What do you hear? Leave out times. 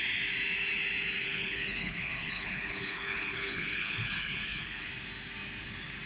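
V-Hold MJ163C straight-line rip saw running with a steady high whine.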